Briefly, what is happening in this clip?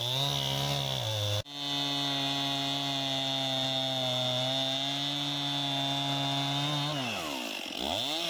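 Gasoline chainsaw cross-cutting a large cottonwood log, its engine speed sagging and recovering over and over as the chain bites into the wood.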